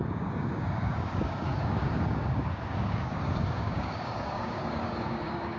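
Road traffic passing close by on a multi-lane road: cars and a semi-truck driving past with a continuous tyre-and-engine rumble. A faint steady engine drone joins in the second half as the truck goes by.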